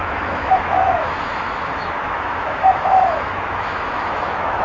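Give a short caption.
Spotted dove cooing.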